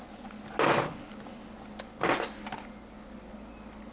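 Two knocks as wiper blade refills are handled on a stainless steel workbench: a sharp one about a second in and a softer one about two seconds in.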